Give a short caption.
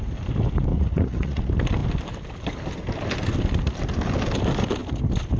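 Wind buffeting the microphone of a mountain bike rider's camera during a fast downhill run, over tyres rumbling on a dirt trail and frequent rattling clicks from the bike.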